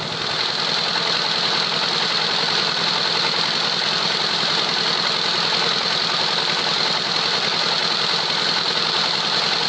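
Stationary engine on a wheeled frame, driving the generator and belt drive that power the well's pump, running steadily.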